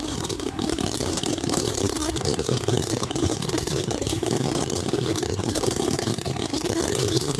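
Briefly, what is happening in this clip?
Daytime fireworks barrage: rapid aerial shell bursts and crackling that merge into a continuous, unbroken rumble.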